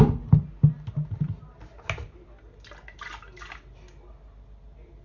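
A kettle being handled: a sharp click, a quick run of clunks and another knock, then brief splashing of water.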